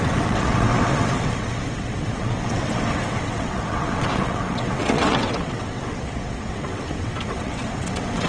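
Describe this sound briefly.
Thunderstorm front arriving: gusty storm wind and heavy rain, a rushing noise that swells and eases with the gusts.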